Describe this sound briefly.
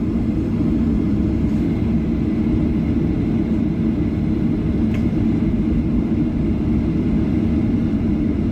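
Steady low rumble inside the cabin of a jet airliner taxiing after landing.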